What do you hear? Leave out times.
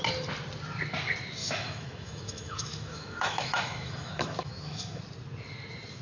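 Wooden pestle pounding red chillies and garlic in a wooden mortar.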